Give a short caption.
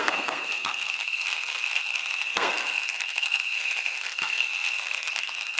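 Aerial fireworks going off: several sharp bangs.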